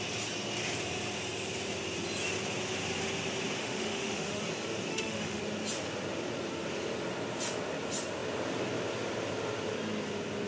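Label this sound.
truck engine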